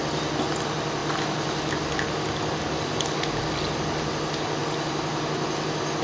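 Hot herbal decoction poured in a thin, steady stream into a glass tumbler, trickling as the glass fills, over a steady low hum.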